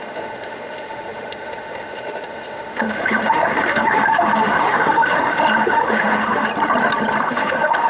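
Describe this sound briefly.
Underwater sound of a scuba diver exhaling through the regulator.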